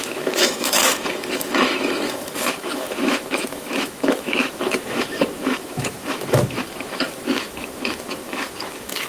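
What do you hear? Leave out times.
Close-miked crunching and chewing of a chocolate-coated palmier carré, a crisp flaky puff pastry.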